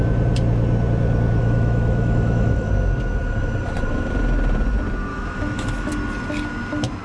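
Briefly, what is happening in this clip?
Steady vehicle noise that starts abruptly.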